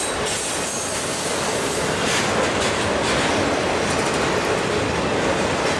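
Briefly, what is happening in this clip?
Autorack freight cars rolling past on the rails: a steady, loud run of wheel-on-rail noise with a few brief knocks.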